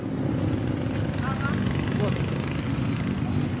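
Steady roadside traffic noise with wind rumbling on the phone's microphone.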